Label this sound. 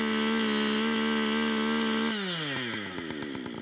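chainsaw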